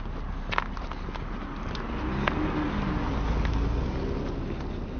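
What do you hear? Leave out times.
Footsteps on a wet paved path, with scattered short steps and clicks over a steady low rumble.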